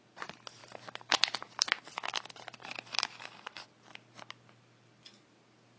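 Clear plastic packet of suguki turnip pickle crinkling and crackling in quick bursts as hands handle it and pull it open, starting with a single click and dying away about four and a half seconds in.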